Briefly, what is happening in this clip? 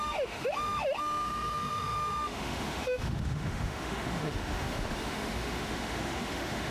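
Steady rush of stream water at a waterfall, with a Minelab Vanquish metal detector beeping as its coil sweeps the stream bed.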